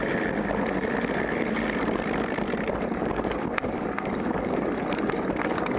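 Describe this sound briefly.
Steady rushing of wind over the camera microphone mixed with tyre and frame rattle as a bike rolls down a dirt singletrack.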